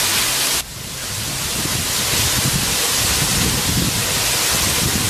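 Steady rush of waterfalls pouring down the rock face beside a railway tunnel mouth. The sound cuts off about a second in and a second stretch of rushing water starts, slowly growing louder.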